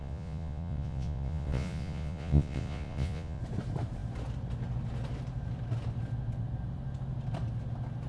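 Steady low background hum with scattered light clicks and knocks of small objects being handled; the loudest knock comes about two seconds in.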